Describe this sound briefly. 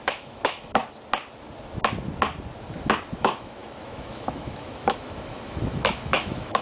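Tap shoes striking a plywood board in quick rhythmic runs of sharp clicks, a tap dance routine danced through.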